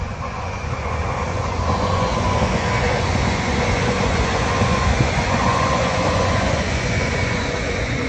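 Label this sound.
train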